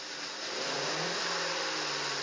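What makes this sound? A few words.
truck engine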